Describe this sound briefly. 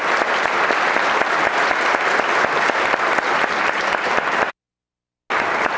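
Concert audience applauding.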